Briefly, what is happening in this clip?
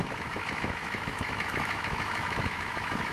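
K5 truck's engine idling steadily.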